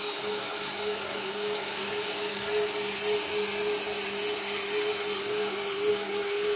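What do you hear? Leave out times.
Small electric motors of a model excavator and model field-railway layout running with a steady whine over a hiss, as the model narrow-gauge train travels along its track.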